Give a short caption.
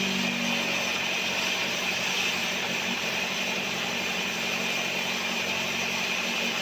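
Homemade band sawmill running, its blade ripping lengthwise through a sengon (albasia) log.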